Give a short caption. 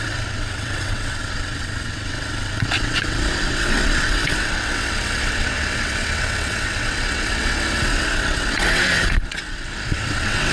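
ATV (four-wheeler) engine running as the machine is ridden along a bumpy dirt trail. Scattered knocks and rattles come from the quad going over bumps.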